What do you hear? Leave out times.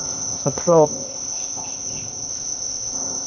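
Steady, high-pitched drone of insects, an unbroken chirring heard throughout.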